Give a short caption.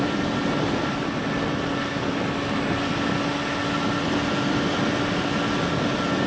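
Bixler 3 RC plane's electric motor and propeller whining steadily in flight, heard from on board with heavy wind rush over the airframe and camera.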